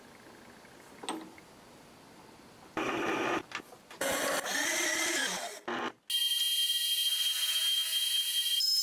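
A light clank, then some handling noises, then about six seconds in a milling machine's spindle starts and runs with a steady high-pitched mechanical whine, which steps up to a higher pitch near the end.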